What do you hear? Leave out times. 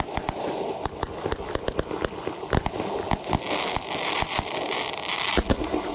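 Weco Smasher firework battery firing.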